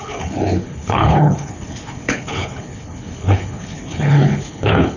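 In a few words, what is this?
pig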